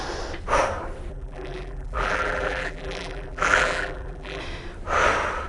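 A woman breathing hard through the nose and mouth during dumbbell deadlifts, a forceful breath about every second and a half.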